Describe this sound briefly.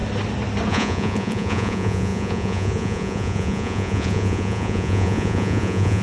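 Tracked excavator used as a log-yarding shovel, its diesel engine running steadily with a deep, even hum. A few sharp knocks and clanks are heard now and then.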